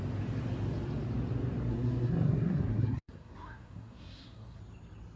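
A steady low engine-like hum, cut off abruptly about three seconds in. After that comes quieter outdoor ambience with a few faint bird calls.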